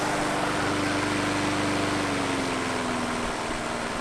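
Petrol walk-behind rotary lawn mower engine running steadily at speed, its pitch sagging slightly about halfway through, with a few louder jolts near the end.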